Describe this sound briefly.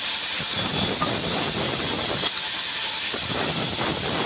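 Band saw mill running, its blade cutting mahogany slabs.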